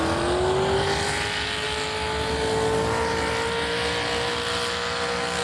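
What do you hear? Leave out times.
Modified pulling tractors running at full load down a pull track. First a Massey-Harris 44 whose engine note falls as it loads down.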